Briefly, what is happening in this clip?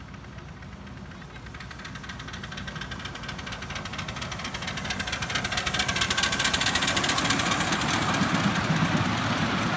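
7¼-inch gauge miniature Bagnall steam locomotive hauling a train of passenger cars past.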